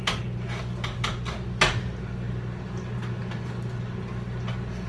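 Kitchen handling sounds: about six light knocks and clinks of cookware and utensils in the first two seconds, the last the loudest, over a steady low hum.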